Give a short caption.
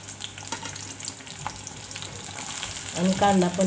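Chopped green chillies sizzling steadily in hot oil in a metal kadhai.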